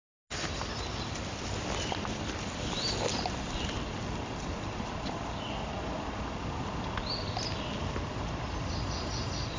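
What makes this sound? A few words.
bird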